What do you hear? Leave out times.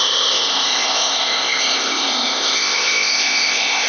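Anex AG-2049 electric meat mincer running and grinding meat, its motor giving a steady whine.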